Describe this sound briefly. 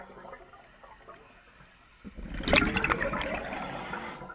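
Scuba breathing through a regulator underwater.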